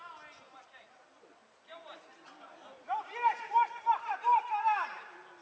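Distant shouting voices on a football pitch. From about two and a half seconds in comes a loud run of short, high repeated calls, about three a second, lasting about two seconds.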